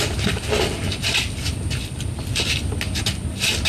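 Soil and a plastic bag being handled in gardening work: soft scattered rustling and scraping, with a few short clicks spread through.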